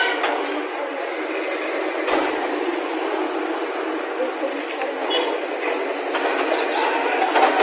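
JCB backhoe loader's diesel engine running under load as it works, mixed with passing motorbike and scooter traffic. The noise grows louder in the second half.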